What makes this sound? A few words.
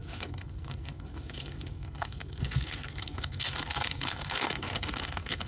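card pack wrapper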